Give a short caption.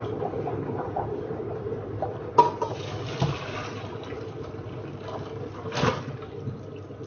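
Metal pots, lids and utensils clattering and knocking while cooking at the stove, in scattered bursts.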